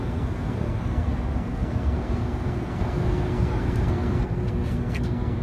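Boat motor running steadily with a low rumble and a faint steady hum over the noise of the water.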